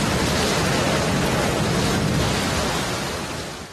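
Steady rain falling, with a low rumble underneath, slowly fading out and dying away near the end.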